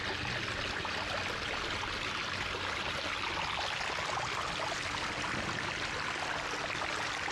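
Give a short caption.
Pondless waterfall running: water splashing and trickling steadily over stacked boulders and river cobbles.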